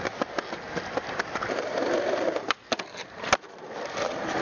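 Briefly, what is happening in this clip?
Skateboard wheels rolling over rough asphalt and concrete, with sharp clacks of the board popping and landing. The rolling stops and starts abruptly several times.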